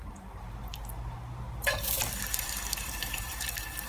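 Marinated chicken pieces being half-fried in shallow hot oil in a pan: after a faint first half, the oil starts sizzling suddenly about halfway through, a dense hiss with fine crackles.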